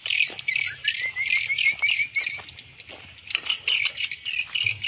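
Birds and insects chirping: many quick, high-pitched chirps, with a run of short, evenly repeated rising chirps about a second in.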